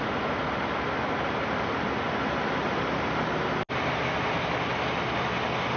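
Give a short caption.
Steady freeway traffic noise: cars and trucks passing with a continuous rush of engines and tyres.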